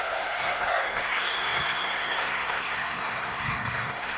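Congregation applauding: many people clapping steadily.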